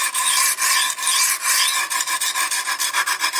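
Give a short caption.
A 420J2 stainless kitchen knife being ground on the coarse side of an aluminium oxide sharpening stone.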